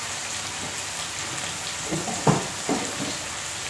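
Half-cooked potatoes, onions and tomatoes sizzling as they fry in a metal kadai, a steady hiss, with two light knocks about two and a half seconds in.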